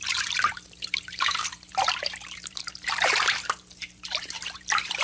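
Shallow water splashing and trickling faintly in irregular short bursts as a corgi wades through it.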